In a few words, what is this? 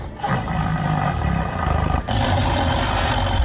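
tiger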